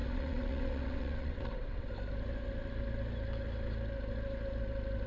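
BMW R1200GSA motorcycle's boxer-twin engine running as the bike rides slowly through town traffic. Its engine note changes about a second in.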